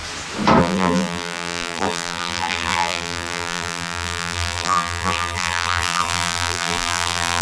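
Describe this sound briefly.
Water ladled onto the hot stones of a wood-fired sauna stove, hissing into steam.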